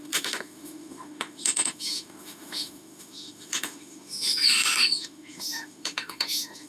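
Sharp clinks and knocks of fired clay bricks being set down and tapped with a hammer, coming singly or in quick pairs and triples. A bird chirps briefly about four and a half seconds in.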